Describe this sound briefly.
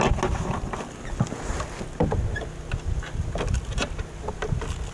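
Scattered clicks, taps and knocks of a lure's hooks and pliers being worked out of a caught fish in a small boat.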